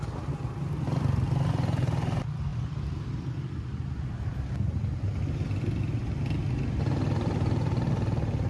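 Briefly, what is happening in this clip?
Motorcycle tricycle's engine running under way in traffic, heard from the sidecar, its note changing several times as it speeds up and slows.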